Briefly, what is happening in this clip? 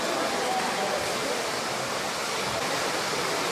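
Steady hiss over faint murmuring voices, with a few light sharp clicks of a table tennis ball being hit.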